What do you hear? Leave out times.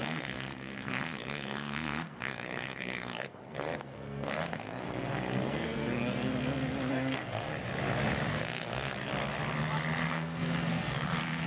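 Racing ATV (quad) engines revving hard on a dirt motocross track, their pitch rising and falling repeatedly with the throttle, several engines at once.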